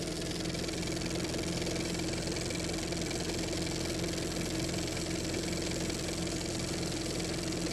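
Motorcycle engine running at a steady speed. Its pitch rises briefly at the start, then holds, under a steady hiss.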